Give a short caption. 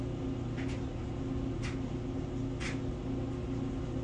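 Cats' claws and paws clicking and tapping on a hardwood floor as they scuffle, a scattering of short sharp clicks over a steady low hum.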